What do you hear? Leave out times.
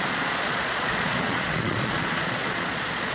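Heavy rain pouring steadily onto a street and nearby surfaces, a dense, even hiss.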